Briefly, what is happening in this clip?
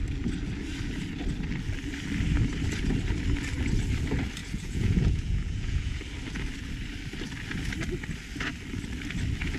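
Mountain bike ridden over a rough, rocky dirt trail: tyres crunching over dirt and stones and the bike rattling with many small knocks, over a steady wind rumble on the microphone.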